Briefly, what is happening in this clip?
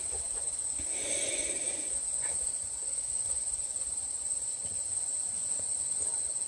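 Steady high-pitched chirring of crickets.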